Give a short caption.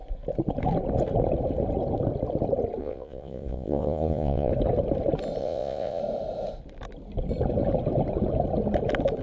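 Scuba diver breathing through a regulator: a short hissing inhale.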